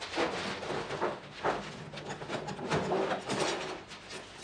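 Thin steel sheet being cut with long-handled hand shears and moved about, giving irregular crunching snips, clicks and metallic clanks and rattles from the sheet.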